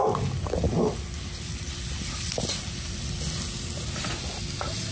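Chopped vegetables in a roux sizzling in a cast iron Dutch oven over a wood fire, with a steady low hiss as a wooden spoon stirs the pot. A few brief louder sounds come in the first second.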